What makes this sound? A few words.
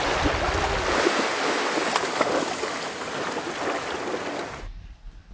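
surf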